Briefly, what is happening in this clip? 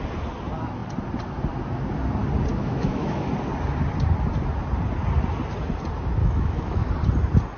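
City street traffic noise with wind buffeting the microphone.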